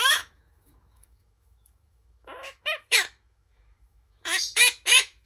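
Monk parakeet (Quaker parrot) calling: short calls that each drop in pitch, in quick runs of two or three.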